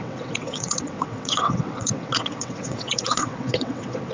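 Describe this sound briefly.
Gum being chewed close to the microphone.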